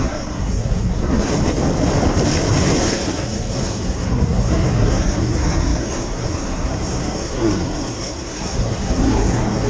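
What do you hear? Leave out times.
Wind rushing over the microphone of a skier's body-mounted camera, with skis scraping across firm, tracked-up groomed snow.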